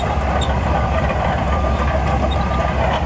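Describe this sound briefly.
Bulldozer diesel engine running steadily under load while pushing sand.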